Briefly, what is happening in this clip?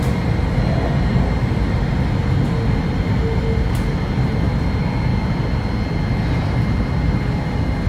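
Interior running noise of a Thameslink Class 700 electric train moving along the line: a steady low rumble with a faint steady high whine and a few light ticks.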